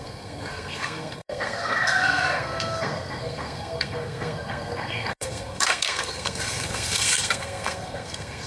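A rooster crowing in the background about one and a half seconds in. After that, a few sharp knocks of bamboo being handled, the loudest about five and a half seconds in.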